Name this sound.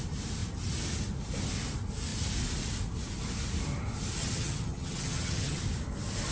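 ceiling tool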